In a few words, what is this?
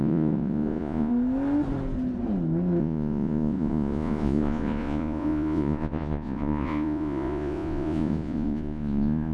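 drift car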